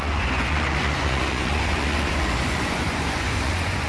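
Street traffic noise: a steady low rumble and hiss of passing cars.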